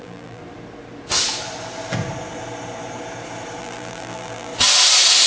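Two bursts of compressed-air hiss from the longitudinal seam welder's pneumatic system. The first comes about a second in and fades into a steady lower hiss with a faint whine while the torch carriage traverses. The second, louder burst comes about four and a half seconds in and dies away over nearly two seconds.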